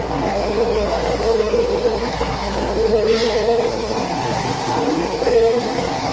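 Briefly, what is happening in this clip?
Thermo King TK270M diesel engine running steadily at idle on a test stand, with a steady whine over the engine note.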